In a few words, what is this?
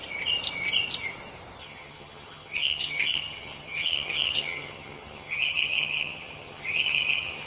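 songbird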